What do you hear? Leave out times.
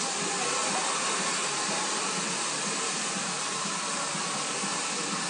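Handheld hair dryer blowing steadily while short hair is blow-dried.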